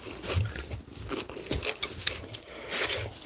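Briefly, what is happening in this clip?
Close-miked eating: chewing and biting of rice and kimchi stew with small wet mouth sounds and crunches.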